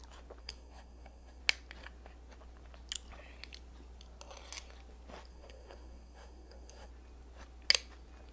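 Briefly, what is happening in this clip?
Close-miked eating: soft chewing and mouth smacks, with a handful of sharp clicks as a metal spoon taps and scrapes a small cup. Under it runs a steady low hum.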